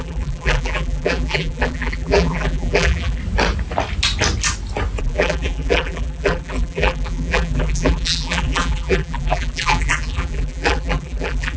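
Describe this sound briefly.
Close-miked wet chewing of a mouthful of food.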